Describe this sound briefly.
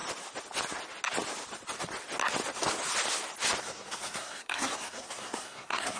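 Continuous rustling and scuffing with irregular knocks and clicks scattered throughout: handling noise from a covered phone or camera while the person carrying it moves about.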